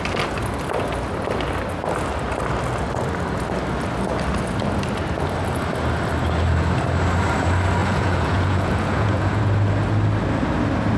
France, Ille, Emetteur de cris / Bird signal blaster - Emetteur de cris / Bird signal blaster
At the post office square, scaring bird calls blast from a loudspeaker, wanting to repel inviding starlings.
Ille-sur-Têt, France, 24 February 2010, 17:58